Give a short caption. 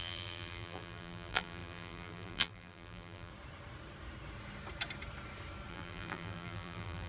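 Budd RDC's two-stroke Detroit Diesel engine running warm under load as the rail car moves off.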